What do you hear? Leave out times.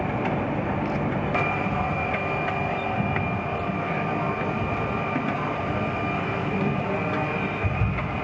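Steady mechanical hum of fans or machinery, carrying several held tones, under faint indistinct voices.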